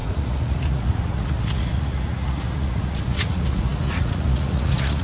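Dry leaves crackling and rustling underfoot in scattered steps over a steady low rumble.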